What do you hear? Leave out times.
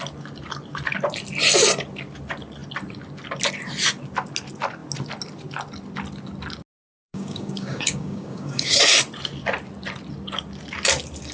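Close-up eating of black bean noodles: repeated loud slurps as strands are sucked in, with wet chewing and small mouth clicks between them. The sound drops out for a moment at a few edits.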